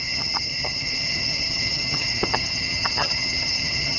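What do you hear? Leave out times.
Night insect chorus: crickets trilling steadily in several high pitches, with a regular pulsing chirp.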